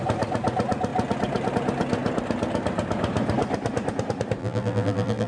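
1938 Lanz Bulldog tractor's single-cylinder two-stroke hot-bulb engine running while the tractor drives, a fast, even, steady beat of firing strokes.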